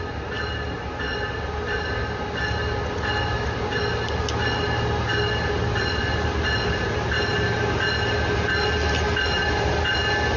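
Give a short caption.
A train rolling past.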